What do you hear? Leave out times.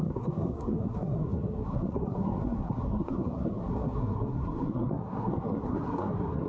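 A steady low rumble of wind buffeting the microphone, mixed with tyre and road noise, as a mobility scooter rolls along a park road.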